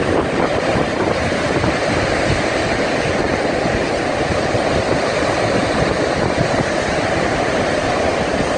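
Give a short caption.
Small waves breaking and washing up on a sandy beach, a steady wash of surf, with wind buffeting the microphone.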